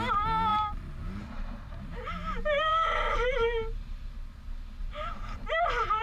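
A high-pitched voice calling out in three long, drawn-out wails, each rising and then held, over a steady low rumble.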